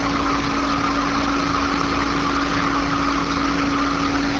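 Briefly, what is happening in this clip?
Bulk bag unloader machinery running: a steady mechanical hum with a held tone.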